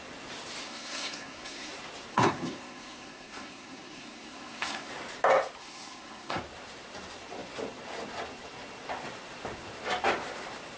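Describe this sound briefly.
Scattered sharp knocks and clacks of thin wooden rib strips being handled against the boat's frame.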